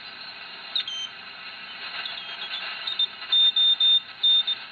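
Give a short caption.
Receiver audio from a Ten-Tec Jupiter 538 HF transceiver being tuned across the 40-metre band: band hiss and static with brief heterodyne whistles and clicks.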